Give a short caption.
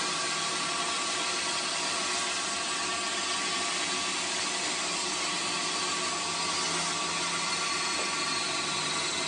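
Metal lathe running steadily while a ball stud spinning in its chuck is polished by hand, a steady machine hum with many fixed tones.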